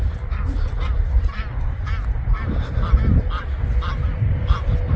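A flock of geese honking, many short calls one after another and overlapping, from birds disturbed by someone walking towards them.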